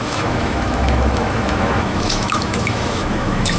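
Tea trickling and dripping through a small metal mesh strainer into a ceramic mug, with a few short light clicks in the second half.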